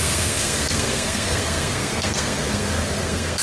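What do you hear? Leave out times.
Beef and vegetable noodles sizzling in a wok while being stirred.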